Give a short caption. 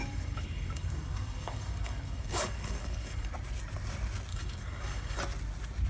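Cloth wrench roll being handled and its strap tied: fabric rustling, with a few sharp clicks as the steel ring spanners inside knock together.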